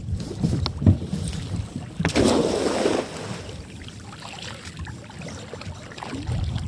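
A weighted cast net lands on the river with a brief splash about two seconds in, after a couple of light clicks. Faint water and wind sounds follow.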